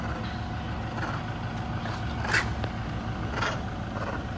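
Steady low motor rumble, with a few short hissing bursts in the second half.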